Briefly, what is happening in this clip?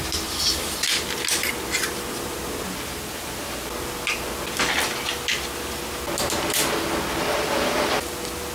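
Small plastic model parts clicking and snapping as pieces of a Kato N-scale station platform are fitted together by hand.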